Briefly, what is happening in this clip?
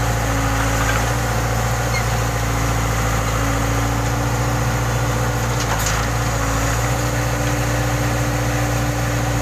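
Case 580 Super K backhoe loader's four-cylinder diesel engine running steadily as the backhoe digs, heard from the operator's seat. A few faint knocks come from the boom and bucket.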